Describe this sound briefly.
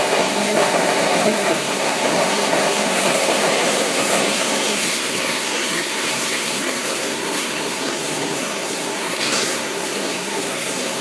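A hand file rasping over a freshly cast lead boss on wrought ironwork.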